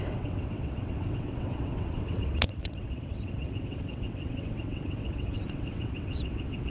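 Crickets chirping in a steady, fast, even pulse, with one sharp click about two and a half seconds in.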